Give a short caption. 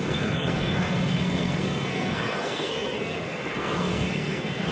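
Engines of a group of Vespa scooters running together as they ride in convoy, many engine notes overlapping and rising and falling in pitch as riders speed up and ease off.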